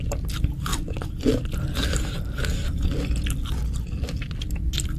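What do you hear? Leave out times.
Close-miked eating of spicy Indonesian beef meatballs in broth: steady chewing and biting with wet, squishy mouth sounds and scraping.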